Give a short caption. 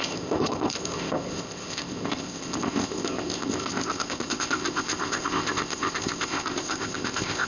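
Steel parts of a Millers Falls No. 118 breast drill clicking and rattling as they are handled and the chuck is threaded onto the spindle.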